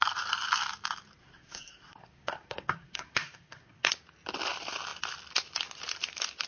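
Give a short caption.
Dry hamster food of flakes, dried flowers and herbs rustling and rattling as it is scooped and poured between clear plastic containers, with crinkling of plastic zip bags and sharp plastic clicks. The sounds come in repeated bursts with short quieter gaps between them.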